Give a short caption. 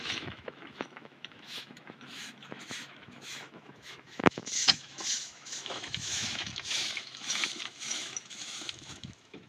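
Scraping and sharp knocks of masonry work on a cinder-block wall being cemented.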